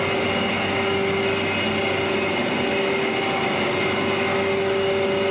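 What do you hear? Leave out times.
Rice husk grinding machine and its cyclone blower running.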